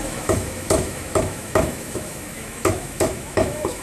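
Meat cleaver chopping through chicken into a wooden log chopping block. There are two quick runs of about four sharp chops each, a little more than two a second, with a short pause between the runs.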